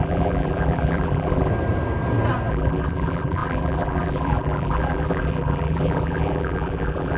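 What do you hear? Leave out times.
Taipei MRT metro train running, heard from inside the carriage: a steady low rumble.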